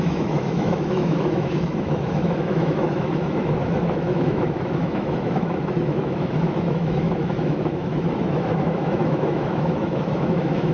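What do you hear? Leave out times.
Stainless-steel passenger coaches rolling past at close range, a steady loud rumble of wheels on the rails with some clickety-clack.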